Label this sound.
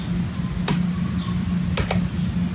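light switch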